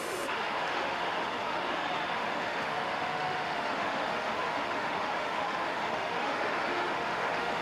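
A man slurping noodles in short loud pulls for about a second. Then a steady, even rumble of city road traffic.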